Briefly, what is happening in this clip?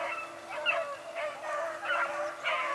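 A pack of beagles baying in full cry, many short rising and falling calls from several hounds overlapping without a break: the hounds running a swamp rabbit's trail.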